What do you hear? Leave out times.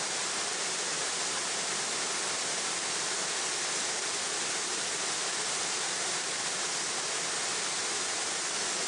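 Waterfall: a loud, steady rush of white water pouring over a rock ledge, unchanging throughout.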